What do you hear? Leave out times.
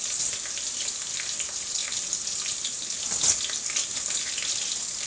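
Sofrito of sweet pepper, onion and tomato frying in oil in a pot.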